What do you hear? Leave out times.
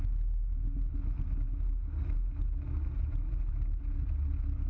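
Steady rush of flight wind buffeting the microphone of a camera mounted on the wing of a Wills Wing Falcon 3 hang glider in flight, mostly a deep rumble with a steady drone above it.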